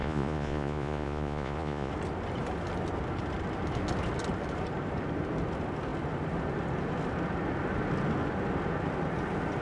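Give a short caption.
Road and engine noise heard inside a moving car's cabin.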